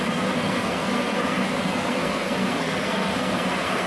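Steady fan-like whir and hum from running TIG welding equipment, without the sound of an arc being struck.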